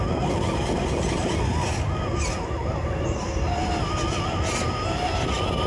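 Traxxas TRX-4 G500 radio-controlled crawler's electric motor and gears whining faintly as it crawls over roots and leaf litter. The whine wavers with throttle and steps up in pitch a little past the middle, with a few light crackles from the tyres on twigs.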